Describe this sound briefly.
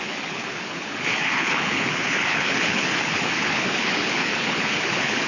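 Ocean surf breaking and washing up a sand beach, a steady rushing noise.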